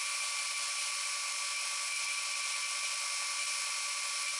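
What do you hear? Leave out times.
A small narrow-belt grinder runs with a steady whine.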